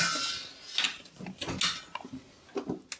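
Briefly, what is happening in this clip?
Scattered metallic clicks and clacks of brass pneumatic fittings being handled and a compressed-air quick coupler being fitted.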